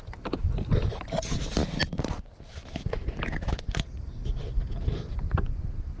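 Handling noise from a hand-held action camera being moved about close up: irregular scrapes, knocks and crackles over a low rumble.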